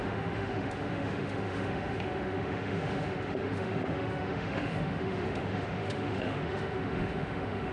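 Steady mechanical hum of restaurant room noise, with a few faint clinks of cutlery on tableware.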